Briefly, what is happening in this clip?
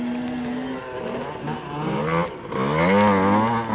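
Small youth motocross bike engine revving hard, its pitch climbing and dropping again and again through the gears as it rides a corner.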